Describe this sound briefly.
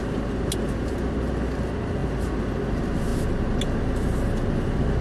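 Steady low rumble of a car driving slowly, heard from inside the cabin.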